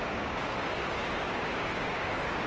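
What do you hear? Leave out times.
Steady, loud rushing noise on a camera riding a high-power rocket: the AeroTech K456 Dark Matter motor firing and air rushing past the camera in flight.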